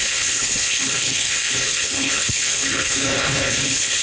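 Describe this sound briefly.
Tesla coil spark discharges firing continuously: a steady, harsh electrical buzz whose pitch drifts slowly up and down.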